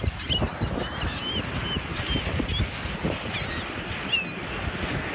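A flock of seagulls calling as they circle: many short, high cries, several a second, overlapping one another.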